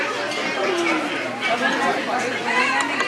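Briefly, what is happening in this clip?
Steady chatter of many voices from other diners.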